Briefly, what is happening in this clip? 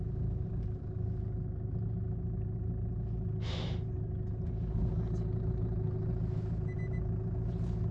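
Boat's outboard motor running steadily at low speed, a constant drone with a low rumble.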